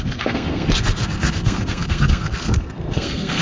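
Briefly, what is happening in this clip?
Irregular rubbing and scraping with many scattered sharp clicks, from magnet-fishing rope and gear being handled.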